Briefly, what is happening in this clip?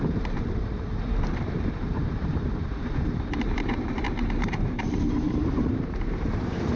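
Wind rushing over the microphone and tyre noise from a Dualtron Thunder electric scooter riding along asphalt: a steady low rumble with scattered small clicks and rattles.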